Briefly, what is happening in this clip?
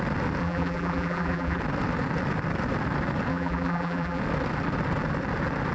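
RC car driving.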